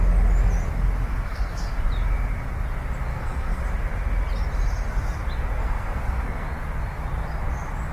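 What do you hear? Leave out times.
Steady low outdoor rumble.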